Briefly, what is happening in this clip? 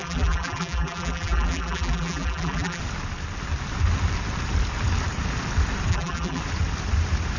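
Heavy rain pouring onto open sea: a steady, dense hiss of countless drops striking the water, with a low rumble underneath.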